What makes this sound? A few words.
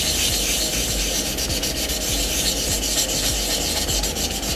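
sandpaper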